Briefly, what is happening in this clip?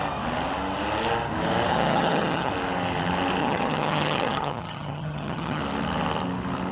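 Several small cars' engines revving and running together in a demolition derby, their pitches climbing and falling over one another.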